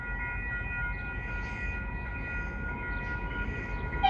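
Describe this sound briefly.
KiwiRail DXR-class diesel-electric locomotive approaching, its low rumble slowly growing under a steady high whine.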